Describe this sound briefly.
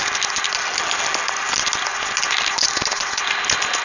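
Mason's trowel scraping wet mortar out of a bucket and stone veneer pieces being set in mortar: scattered short clicks and scrapes.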